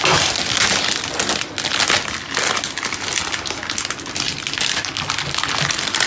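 Plastic wrapper of a pack of spring roll pastry crinkling irregularly as it is cut open and the pastry sheets are slid out by gloved hands, loudest just after the start and again near the end.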